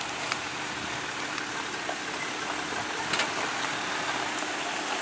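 Diesel engine of a Ram wrecker tow truck running steadily as the truck rolls slowly, a low even hum.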